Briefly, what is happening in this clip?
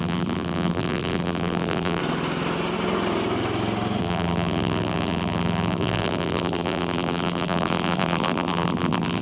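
John Deere 110 lawn and garden tractor's single-cylinder engine running as the tractor drives along.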